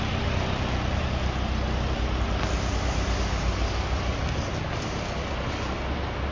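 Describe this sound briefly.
Hyundai i20 N's 1.6-litre turbocharged four-cylinder engine and exhaust heard from behind the car as it pulls away slowly.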